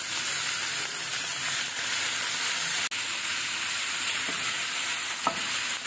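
Thin slices of beef sizzling steadily in a little hot oil in a nonstick frying pan while a wooden spatula turns them over. The sizzle breaks off for an instant about two and a half seconds in.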